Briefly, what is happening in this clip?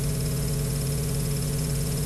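Steady low electrical hum with a faint even hiss, unchanging throughout: a noise floor with no sound from the fires on screen, typical of an old silent film transfer.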